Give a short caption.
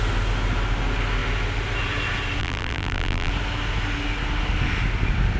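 FS D.345 diesel locomotive pulling away with a train of coaches, its engine running with a steady low drone.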